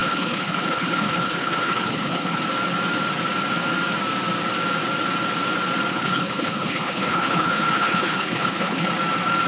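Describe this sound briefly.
2005 Chevy Uplander's 3.5-litre V6 idling steadily, with a steady high-pitched whine over the engine noise.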